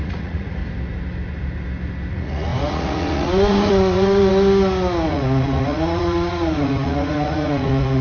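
Chainsaw starting up about two and a half seconds in and cutting wood, its engine pitch dropping under load and picking up again several times before it stops near the end. A steady low engine drone runs underneath.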